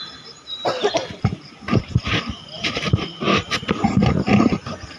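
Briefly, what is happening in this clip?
Birds calling in short pitched notes over scattered knocks and rustling.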